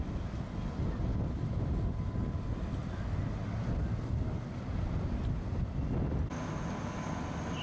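Low rumble of idling fire engines with wind buffeting the microphone, starting suddenly after a moment of silence. A faint steady high tone joins about two-thirds of the way through.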